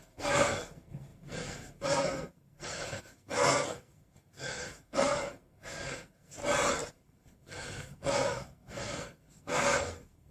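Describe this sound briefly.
Hard, rhythmic breathing of a man snatching a 32 kg kettlebell.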